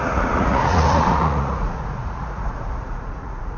Montreal: Duluth and St. Urbain - Duluth and St. Urbain
Standing on the corner